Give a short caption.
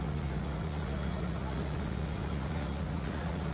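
An engine running steadily, a deep even hum that does not change.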